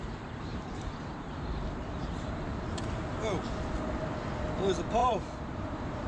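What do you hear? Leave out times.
Steady hum of road traffic with low engine drones shifting in pitch.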